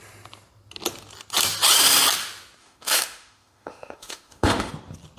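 Cordless Ryobi impact driver running in a burst of about a second, driving a socket on the clutch of a Ford scroll A/C compressor, with a shorter burst after it. Scattered clicks of metal parts being handled, and a heavy knock near the end.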